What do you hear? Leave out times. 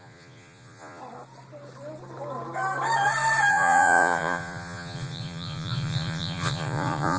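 Chickens clucking.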